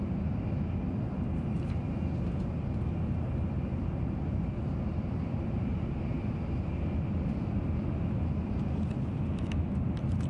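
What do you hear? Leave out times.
Cabin running noise of an N700 series Shinkansen travelling at speed: a steady low rumble, with a few faint clicks.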